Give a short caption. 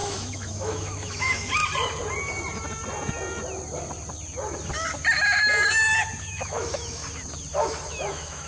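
Free-range flock of chickens clucking.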